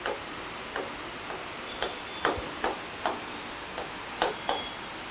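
Marker pen writing on a whiteboard: faint, irregular short taps and squeaks as the letters are stroked out.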